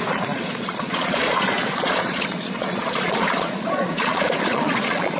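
Shallow pond water sloshing and lightly splashing as men wade through it and drag a bunched fishing net along, with many small scattered splashes.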